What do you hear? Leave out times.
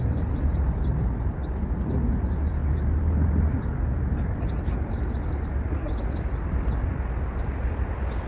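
Small birds chirping in quick, short high notes again and again, over a steady low rumble.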